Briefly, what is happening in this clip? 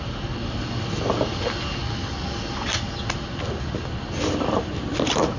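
Metal shock-absorber parts, a top mount and washers, being set down one at a time on asphalt, giving a few separate sharp clinks over a steady low background noise.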